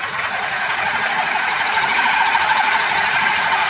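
Electric drill running steadily, turning a crank that drives a mini bicycle pump's piston up and down to inflate a motorbike tyre: a continuous motor whine with the pump's rapid mechanical clatter.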